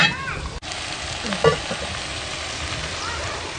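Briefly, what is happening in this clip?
Chopped leafy greens sizzling in a hot cast-iron three-legged pot over a wood fire.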